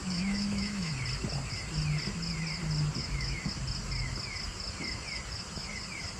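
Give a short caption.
Night insect chorus: a steady, rapid pulsing trill over repeated short falling chirps.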